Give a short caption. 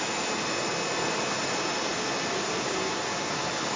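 Steady hissing room noise, strongest in the high treble, with a couple of faint high steady tones and no distinct events.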